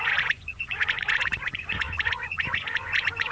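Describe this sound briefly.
Many quail (batair) calling at once in a dense, continuous chatter of quick, overlapping calls.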